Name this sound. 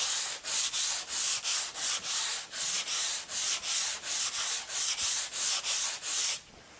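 sanding block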